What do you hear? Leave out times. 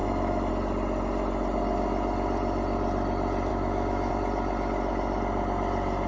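Heavy equipment engines running steadily while a crane lifts the timber frame, the sound changing abruptly several times between clips.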